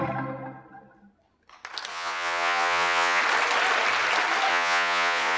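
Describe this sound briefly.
The ensemble's final chord dies away, a moment of silence follows.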